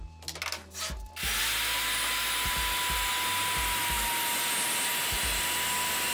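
A few knocks and clicks, then a Stanley handheld circular saw starts about a second in, comes up to speed with a rising whine and runs steadily, cutting through a 15 mm melamine board. Its pitch starts to drop right at the end.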